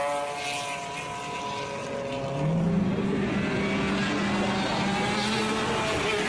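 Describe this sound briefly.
McLaren F1 GTR's 6-litre BMW V12 racing engine accelerating hard, its pitch rising.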